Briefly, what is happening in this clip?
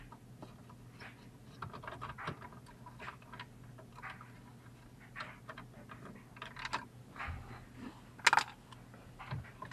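Scattered light clicks and taps of a car stereo and its plastic dash trim being handled and worked loose.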